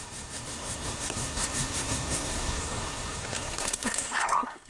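Hand saw cutting through a thin sapling trunk with rapid back-and-forth strokes, about four or five a second.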